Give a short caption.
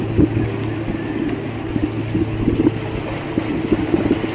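A small boat engine running steadily with a low hum, with scattered knocks and splashes as the crew hauls a tuna alongside on a handline.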